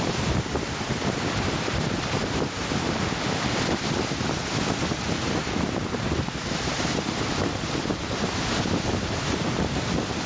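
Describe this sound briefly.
Rough sea surf breaking and washing against a jetty of large stone blocks: a continuous churning rush of water. Wind rumbles on the microphone.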